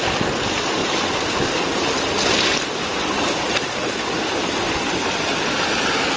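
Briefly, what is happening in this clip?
Water gushing steadily from an irrigation pipe into an earthen channel, with splashing from hands washing in the flow.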